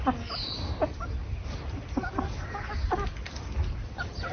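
Chickens giving about half a dozen short, faint clucks, spaced irregularly.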